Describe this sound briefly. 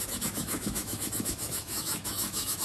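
Horsehair brush buffing pebble leather, working the protective coatings into a handbag.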